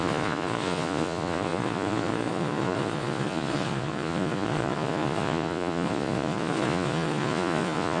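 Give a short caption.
Helicopter rotor and engine running steadily as it carries a gondola tower section slung on a long line.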